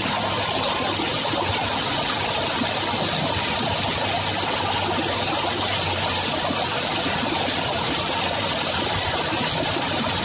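Steady rush of a small canal's flowing water, even and unbroken.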